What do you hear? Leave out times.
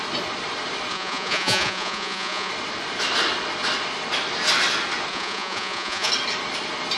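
Steady loud machinery din of a pipe-coating line, broken by about a dozen sharp metal clanks and bangs at irregular intervals.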